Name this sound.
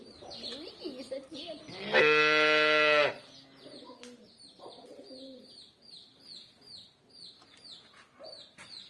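cow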